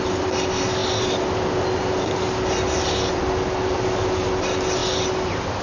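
Chef's knife slicing through a cooked tri-tip roast on a wooden cutting board: faint, irregular rasping strokes of the blade through the meat.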